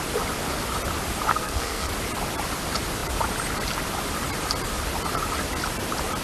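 Water lapping against a kayak hull with small splashes, over steady wind rumble on the camera's microphone.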